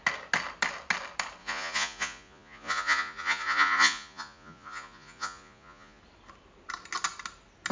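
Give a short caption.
Small metal parts of a manual coffee grinder clinking and scraping as they are handled and fitted onto the grinder's threaded shaft, with knocks from the wooden box.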